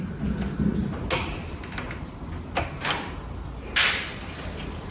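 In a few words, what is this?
roller chain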